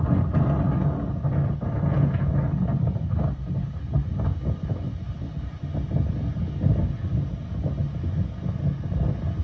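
Steady low rumbling noise with scattered crackles: the played-back soundtrack of the bird-and-shark footage, heard through a computer speaker.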